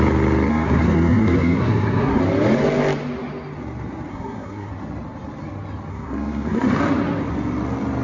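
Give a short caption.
A monster truck's supercharged V8 engine revving hard.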